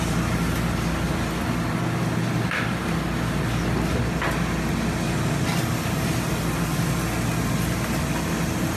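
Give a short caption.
Metal spatulas clinking, tapping and scraping on the frozen steel plate of a rolled-ice-cream pan.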